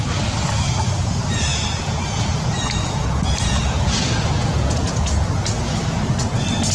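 A few faint high-pitched animal calls about one and a half to three seconds in, over a steady low outdoor rumble.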